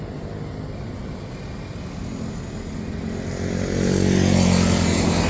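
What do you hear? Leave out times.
Steady road and engine noise from a moving car.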